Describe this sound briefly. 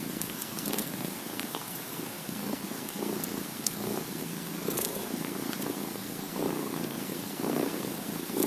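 Kitten purring steadily and faintly, with scattered small clicks as it chews and gnaws on an ear of corn on the cob.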